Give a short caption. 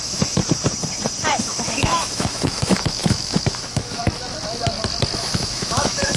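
Soccer ball being kicked and trapped in a first-touch passing drill: many short, sharp knocks of foot on ball at an irregular pace, with a steady high-pitched hum behind them.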